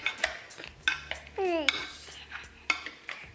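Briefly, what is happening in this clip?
Wire potato masher pressed again and again into boiled potatoes softened with butter, milk and olive oil in a metal pot.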